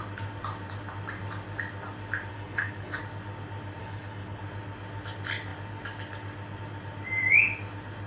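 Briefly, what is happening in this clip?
African grey parrot making a run of quick clicks and short chirps.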